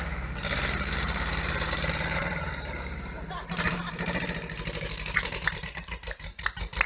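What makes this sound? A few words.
car engine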